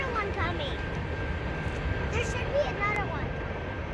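Steady low rumble of a freight train's tail end, tank cars rolling away down the line, with two short bursts of high-pitched children's voices over it.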